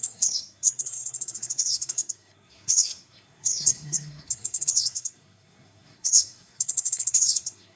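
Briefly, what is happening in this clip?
Sogon nestlings' begging calls to a parent bird.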